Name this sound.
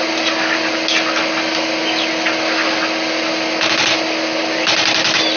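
cooking utensil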